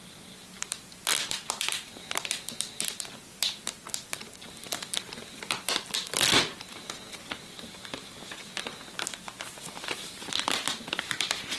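Clear plastic film crinkling and tearing as it is peeled off a cardboard iPhone box, in irregular sharp crackles. They are loudest about a second in, around the middle, and near the end.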